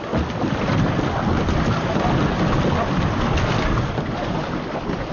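Wind buffeting the microphone over water rushing and splashing around a two-person racing canoe under way.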